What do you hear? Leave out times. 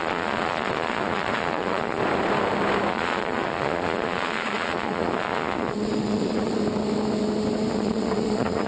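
FPV model aircraft in flight, heard through its onboard camera microphone: wind rushing steadily over the mic over a constant hum from its motor and propellers.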